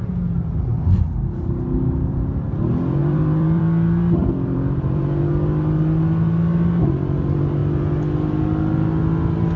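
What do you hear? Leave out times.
Mercedes-AMG GT's twin-turbo V8 heard from inside the cabin under hard driving on a track: the engine note climbs through each gear and drops abruptly at several upshifts, and glides down where the car slows for corners.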